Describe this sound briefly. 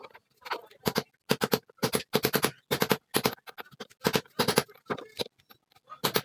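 Light hammer taps and metal clinks on a steel motorcycle rear-suspension link as new bushings are fitted into it. They come in short quick runs of taps with pauses between.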